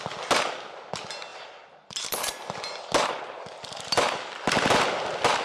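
Gunshots on an outdoor shooting range: several separate shots, irregularly spaced about a second apart, each with a short echo.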